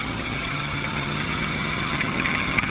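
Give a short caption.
Go-kart engine running at speed, recorded onboard, with frequent knocks and rattles from the chassis.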